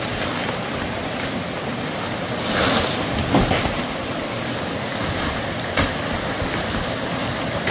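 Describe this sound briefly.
Leafy tree branches rustling and dragging as they are pulled off a thatched roof by hand, with a few sharp cracks and knocks of wood snapping or being chopped, over a steady background hiss.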